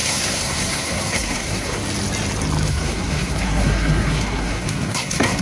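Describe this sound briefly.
Whole silver carp frying in hot oil in a pan, a steady sizzle.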